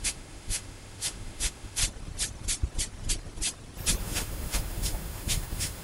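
Makeup brush stroking brown brow powder onto a mannequin head's eyebrow in short, crisp strokes, about three a second.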